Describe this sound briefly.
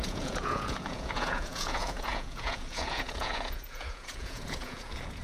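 Mountain bike ridden down a rough dirt trail: wind rumbling steadily on the microphone, tyres rolling over dirt and stones, and the bike rattling and knocking over bumps.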